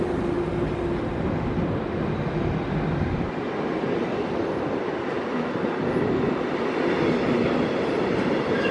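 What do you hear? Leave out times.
Freight train passing at speed: a steady rolling rush of steel wheels on rail, with the clatter of wagons carrying truck trailers.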